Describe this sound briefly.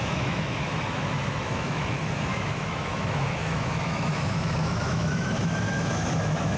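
Airbus A320-232's IAE V2500 turbofan engines running loud over a deep rumble.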